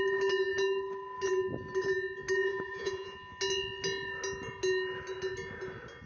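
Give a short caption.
A cowbell on a grazing cow's neck clanking irregularly, each clank leaving a ringing tone. The clanking is loud.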